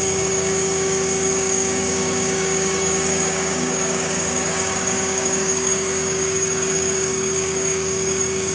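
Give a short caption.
Align T-REX 500 electric RC helicopter hovering, its brushless motor, gears and rotor blades making a steady high whine.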